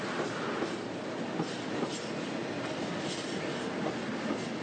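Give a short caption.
A freight train of tank wagons running past at speed: a steady, loud rolling rumble with the wheels clattering over the rail joints.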